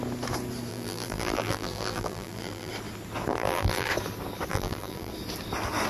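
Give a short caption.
Footsteps on a dirt and leaf-litter woodland trail: irregular soft crunches and rustles.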